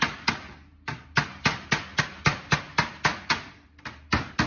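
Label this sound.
hammer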